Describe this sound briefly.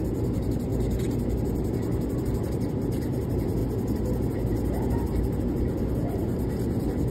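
Chalk pastel scratching across paper and fingertips rubbing the powdery pastel into it, over a steady low room noise.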